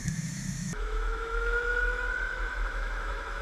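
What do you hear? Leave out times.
Electric indoor go-kart's motor whining as it laps.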